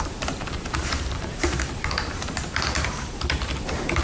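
Computer keyboard typing: a quiet run of irregular keystrokes.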